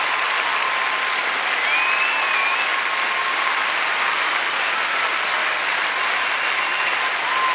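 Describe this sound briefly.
Steady, continuous applause from a large audience.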